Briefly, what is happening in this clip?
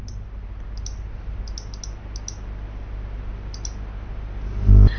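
Computer mouse clicking a few times.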